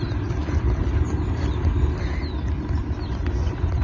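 Low, uneven rumble of wind on a handheld phone's microphone, with a single click a little before the end.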